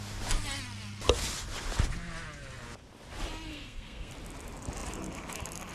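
A steady low hum that stops about a second in, followed by two sharp knocks less than a second apart.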